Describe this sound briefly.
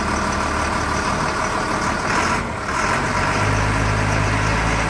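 Caterpillar six-cylinder turbo diesel in a 1993 Chevrolet medium-duty truck running. It idles.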